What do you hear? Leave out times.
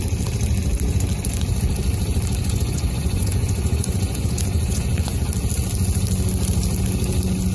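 Low ground fire burning through dry leaf litter: a steady low rumble with scattered small crackles and pops.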